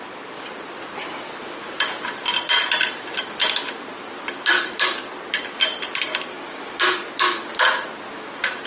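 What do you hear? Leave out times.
Ratchet, extension and socket clinking on the water pump bracket bolts of a small-block Chevy 350 as they are fitted and turned by hand: scattered sharp metallic clicks and clinks, a few at a time, some ringing briefly.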